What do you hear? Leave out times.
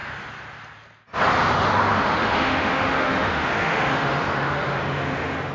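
Steady rushing outdoor noise that swells and fades in slow waves, with a faint low hum in places.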